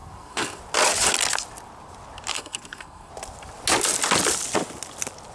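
A CAS/Hanwei Tinker longsword, still unsharpened, slashing through a water-filled plastic jug about three and a half seconds in: a sudden loud burst of ruptured plastic and splashing water lasting about a second. A similar loud, noisy burst comes about half a second in, before the cut.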